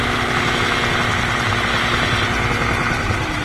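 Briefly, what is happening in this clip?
Dominator gyroplane's engine and pusher propeller throttling back as the aircraft slows on the runway.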